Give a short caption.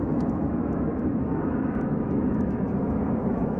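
Airliner climbing out overhead after takeoff: a steady, loud, broad rumble that holds through the whole passage.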